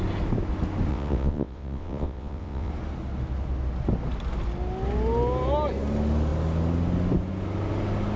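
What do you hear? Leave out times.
1972 Alfa Romeo Spider 1600's twin-cam four-cylinder engine under way. Its revs rise and fall as it is driven through the gears.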